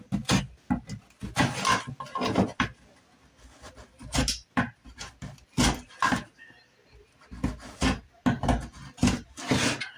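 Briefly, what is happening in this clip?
Short, irregular scraping strokes of a small hand tool on a small piece of wood.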